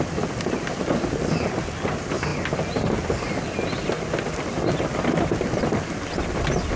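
Rain falling, with scattered drops pattering at irregular intervals.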